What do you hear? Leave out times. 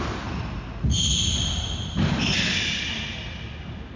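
Squash rally.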